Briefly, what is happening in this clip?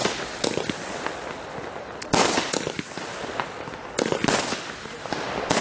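Weco Full House set of 19-shot fireworks cakes firing.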